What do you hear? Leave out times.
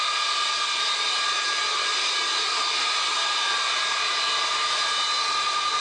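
The Pratt & Whitney J57 turbojets of a KC-135A running steadily during a maintenance ground run.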